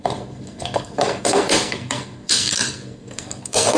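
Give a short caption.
Clear plastic takeaway salad-bowl lids being pulled off and set down, and paper food-box flaps being opened. It comes as a series of rustling, clattering handling bursts with short pauses between them.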